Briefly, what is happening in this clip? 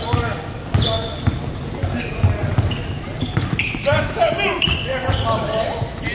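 A basketball being dribbled on a hardwood gym floor, with rubber-soled sneakers squeaking as players run and cut.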